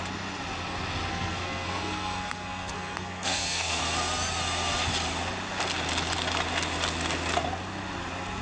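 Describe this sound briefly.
Valmet 911.1 harvester's diesel engine running steadily under load while its Waratah 470 harvester head processes stems.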